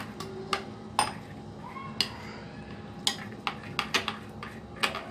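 A steel spoon stirring thick semolina-and-curd idli batter in a glass bowl, clinking against the glass in irregular sharp taps, bunched more closely in the second half.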